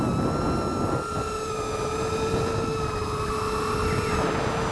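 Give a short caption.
FPV quadcopter's brushless motors and propellers whining, the pitch swooping up and down with the throttle during hard manoeuvres.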